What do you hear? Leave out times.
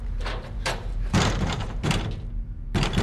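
A fist banging on a metal door: about six heavy, uneven blows, some with a short rattling ring after them, over a steady low hum.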